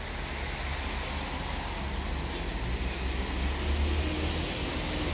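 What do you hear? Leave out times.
Heavy diesel engine of a low-loader recovery truck carrying a coach, running steadily among street traffic.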